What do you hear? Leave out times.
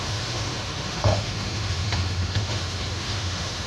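Yellow noodles and prawns sizzling in a wok as they are stir-fried: a steady sizzle, with the spatula scraping and tapping the pan now and then, over a low hum.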